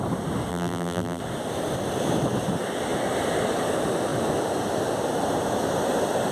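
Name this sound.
ocean waves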